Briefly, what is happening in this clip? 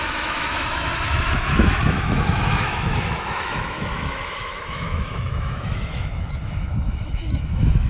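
Small gas turbine jet engine (Xicoy X-45) of an RC model jet whining in flight.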